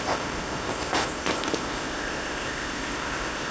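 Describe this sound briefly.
Dense, irregular crackling.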